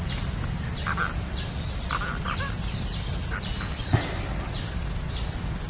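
Steady high-pitched drone of insects, with faint falling chirps repeating about twice a second. A single soft knock about four seconds in.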